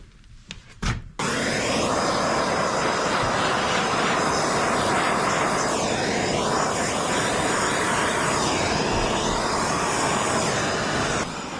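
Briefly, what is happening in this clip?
Bernzomatic hand-held gas torch burning with a steady hiss, its flame passed over oxidized ATV plastic to heat-restore the faded colour.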